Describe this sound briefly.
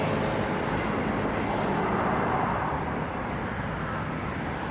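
City street traffic noise: a steady wash of passing cars, with engine tones rising and falling.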